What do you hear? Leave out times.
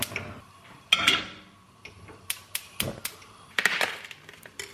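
Kitchen cooking prep.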